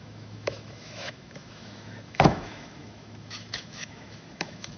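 Resin-coated wooden painting boards handled and pulled apart with a gloved hand: faint rubbing and light clicks, with one sharp knock about two and a half seconds in.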